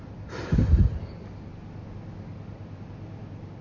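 A man's short, loud snort or forceful breath close to the microphone, about half a second in, lasting around half a second.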